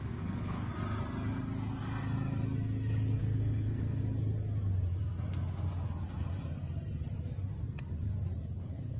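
Low, steady rumble of a motor vehicle's engine running nearby, swelling a few seconds in and then easing. Short, high rising chirps repeat about once a second over it, with a single sharp click near the end.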